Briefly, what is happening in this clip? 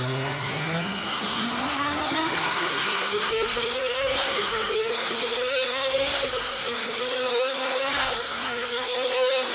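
Kawasaki ZX-25R's 250 cc inline-four engine revving up hard under acceleration, its pitch climbing high.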